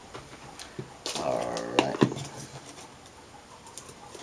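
Light clicks from handling a small LED driver board and its wires, with a short pitched whine lasting under a second about one and a half seconds in.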